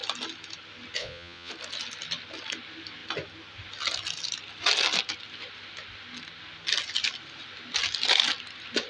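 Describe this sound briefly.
Crinkly plastic snack packets rustling and crackling as they are handled and dropped into a glass bowl, in irregular bursts.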